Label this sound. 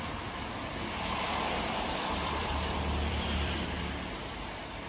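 ambient noise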